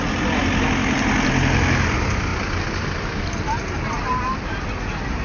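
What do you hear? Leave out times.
A 4x4 vehicle drives past close by.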